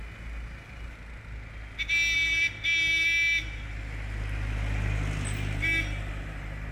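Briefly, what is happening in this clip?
Road traffic: vehicle engines and tyre noise.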